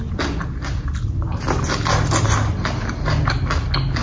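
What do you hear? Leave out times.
Close-up mouth sounds of eating: wet chewing and crunching of raw vegetables and salad, with a run of short sharp crunches throughout. Later, glass noodles are slurped up from chopsticks in a few brief noisy bursts.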